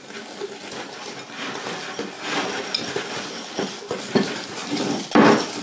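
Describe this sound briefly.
Wire whisk stirring creamed butter and icing sugar in a glass bowl, scraping through the mixture with soft taps of the wires against the glass.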